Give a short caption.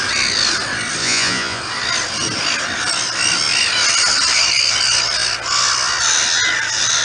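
Wetland birds calling: a busy, continuous mix of short, high calls repeated in quick succession.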